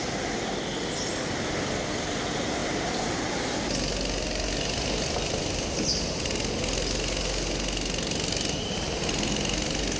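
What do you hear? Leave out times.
Go-kart engines racing on an indoor track, heard from on board: the kart's own engine revs up and down through the corners.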